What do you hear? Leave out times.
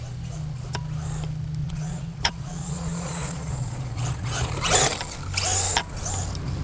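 Brushless RC buggy (3300kv 3652 motor, 60 A ESC, 3S LiPo) driving over grass and dirt: irregular bursts of motor and tyre noise as it accelerates, with many sharp clicks and knocks from the chassis bouncing.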